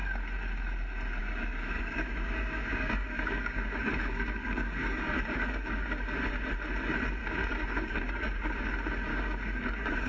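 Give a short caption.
Dirt-track race car's engine running loudly, heard from inside the cockpit, with steady road and wind noise.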